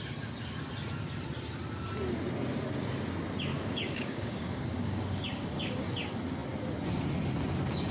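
Outdoor ambience: a steady low noise, with a few short, high bird chirps in two small groups around the middle.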